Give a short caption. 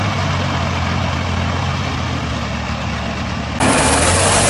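Shibaura SD 2200 tractor engine running steadily under load as it drives through a flooded paddy.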